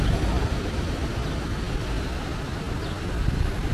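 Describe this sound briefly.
Wind buffeting the camera's microphone.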